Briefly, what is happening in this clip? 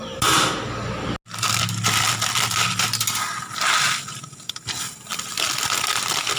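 Crackling, ticking hiss of water heating in an aluminium pot on a gas stove.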